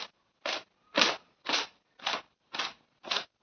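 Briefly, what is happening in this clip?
A cloth swung against long wet hair to dry it.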